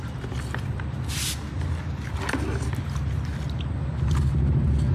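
Low rumble with water swishing in a plastic bucket as a hand holds a hose down in it, a few light clicks and one short splash about a second in. The rumble grows louder near the end.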